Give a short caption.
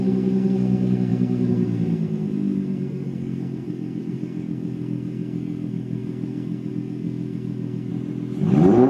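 2013 Roush RS Mustang's 3.7-litre V6 starting and running with its axle-back mufflers removed.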